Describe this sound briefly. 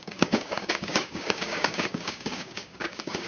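Plastic packing wrap and tape being torn and crinkled by hand as a cardboard parcel is opened, with cardboard rustling and scraping; irregular crackling and tearing throughout.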